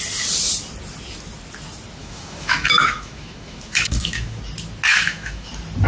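Liquid poured into a glass mixing bowl, a short splashing hiss, then eggs knocked against the bowl and cracked in: a few sharp taps and wet drops spread over the next few seconds.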